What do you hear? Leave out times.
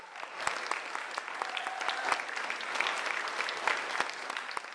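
Audience applauding.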